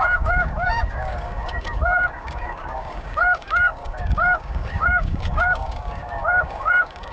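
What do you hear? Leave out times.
Snow geese calling: a continuous chorus of short, high honks, many overlapping.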